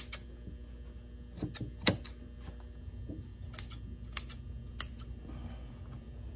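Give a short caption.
Upholstery shears snipping through Dacron batting: a string of sharp, irregular clicks of the blades closing, with the soft handling of the batting between cuts.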